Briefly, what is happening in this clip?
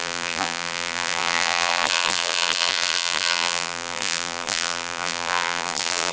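Paintball markers firing: a few single shots.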